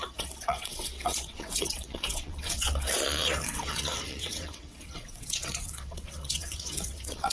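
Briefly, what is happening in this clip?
Close-miked eating sounds of chicken curry and rice eaten by hand: chewing with many small wet mouth clicks and lip smacks.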